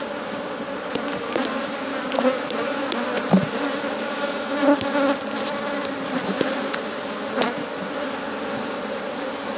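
Honeybees buzzing steadily around an opened hive, with a few sharp clicks and knocks as a hive tool pries loose a frame glued down with propolis.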